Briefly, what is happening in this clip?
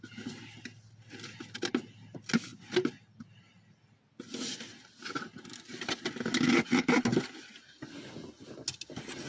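A parcel being opened by hand.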